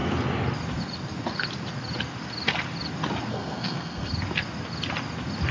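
Footsteps walking, as a run of irregular short steps, with a faint high chirping that repeats a few times a second behind them.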